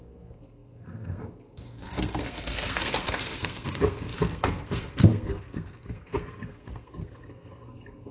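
Boiled ackee and hot cooking water poured from a pot into a stainless steel colander in a sink: a rush of water starts about one and a half seconds in and tapers off as it drains, with a few knocks near the middle.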